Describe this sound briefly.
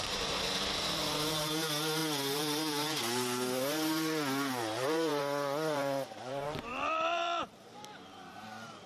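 Enduro dirt bike engines revving hard and unevenly under load on a steep climb over logs. The pitch wavers up and down.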